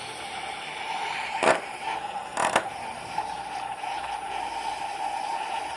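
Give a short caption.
Battery-powered handheld milk frother running steadily with a constant motor whine, its whisk spinning in instant coffee and water to whip it into foam.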